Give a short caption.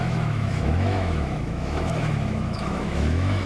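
Small single-cylinder mini motorcycle engines running under way.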